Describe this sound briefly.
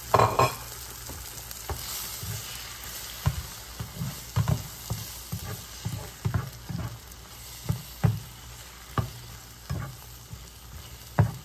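Eggs sizzling in a nonstick frying pan while a spatula stirs and scrapes them, knocking against the pan again and again.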